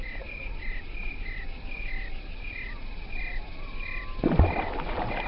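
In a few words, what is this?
animal chirping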